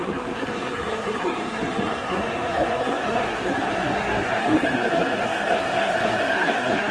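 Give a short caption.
JR East E233-3000 series electric multiple unit pulling out and gathering speed.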